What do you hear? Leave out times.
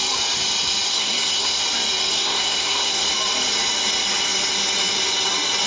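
Stationary TGV PSE power car with its auxiliary equipment running, the typical sound of 1970s–80s Alsthom traction units: a steady, loud hiss with several steady whining tones over it.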